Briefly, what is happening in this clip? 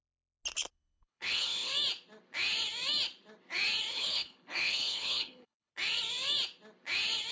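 A run of animal calls: a few sharp clicks.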